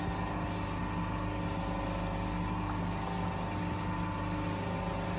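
Large bakery stand mixer's electric motor running steadily, its beater churning eggs as sugar is poured into the bowl.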